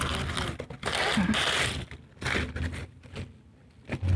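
Dry fallen leaves crunching and rustling as they are disturbed in leaf litter, in irregular bursts, loudest about a second in.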